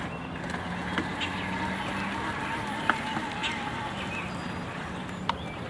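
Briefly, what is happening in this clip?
Yarbo tracked yard robot driving over uncut grass under remote control: a steady electric motor hum with track and grass noise and a few light clicks.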